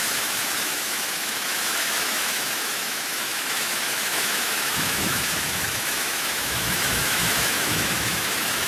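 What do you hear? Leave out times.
Steady hiss of a heavy downpour in a storm.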